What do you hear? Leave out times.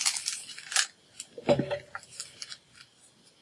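Scissors cutting open a clear plastic bag.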